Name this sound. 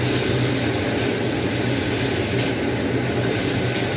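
knife chopping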